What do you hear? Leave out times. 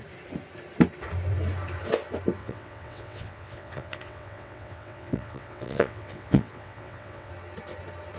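Kitchen knife cutting a chayote on a plastic cutting board: faint handling sounds and scattered light knocks of the blade on the board, a few of them sharper.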